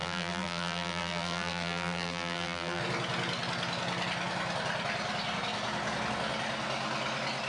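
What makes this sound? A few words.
motorcycle engine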